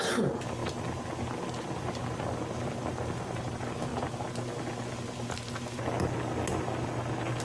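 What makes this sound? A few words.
boiling water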